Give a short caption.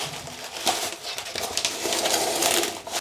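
Thick 7 mil plastic drop cloth crinkling and rustling as hands press and smooth it flat, with blue painter's tape being handled.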